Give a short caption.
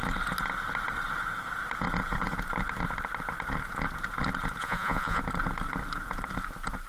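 Mountain bike riding down a rocky trail, heard from a camera on the rider or bike: a continuous rattle with many sharp clicks and knocks as the wheels run over stones, over a steady buzz and low wind rumble.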